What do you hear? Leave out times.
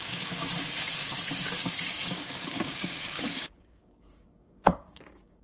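Cold tap water running into a stainless steel sink and splashing over lobster pieces being rinsed by hand.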